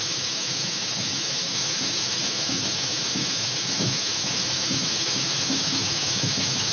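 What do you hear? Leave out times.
Model bucket elevator starting on a variable-speed soft start and slowly coming up to speed: a rushing hiss of granular product with a rattling clatter as the buckets scoop it up and throw it out the discharge.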